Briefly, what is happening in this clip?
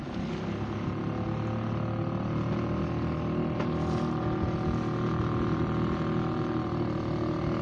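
A small motorboat's engine running steadily under way, with water rushing along the hull.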